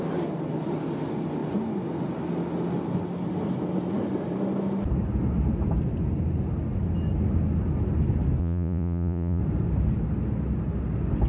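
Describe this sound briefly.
Car engine and road noise heard from inside the cabin while driving, a steady hum with slight shifts in pitch.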